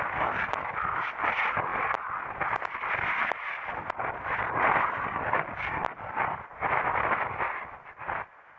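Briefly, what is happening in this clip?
Rushing wind and road noise on the microphone of a camera riding on a moving bike, broken by frequent crackling clicks.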